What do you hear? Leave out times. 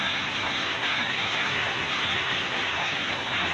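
Heavy rain falling steadily.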